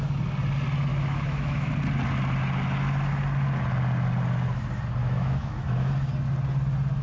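Tracked armoured vehicle's engine running steadily as it crawls through deep mud, easing off briefly a little past four and a half seconds in and then picking up again.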